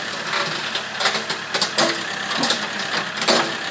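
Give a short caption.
Backhoe loader's diesel engine running steadily as its digging arm tears a tree out by the roots.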